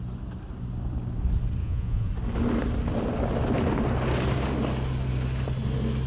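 A mountain bike passing close on a dirt trail: a rush of tyres on dirt swells up and fades, loudest about four seconds in, over a steady low engine hum.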